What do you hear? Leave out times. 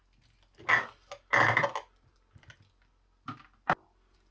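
A steel dental pick and fingers picking and breaking crusts of dried soil and rust off a buried, corroded iron lump, with pieces dropping into a plastic tub.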